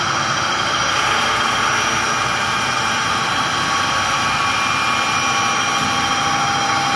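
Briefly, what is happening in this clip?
Wall saw running steadily with a whining tone.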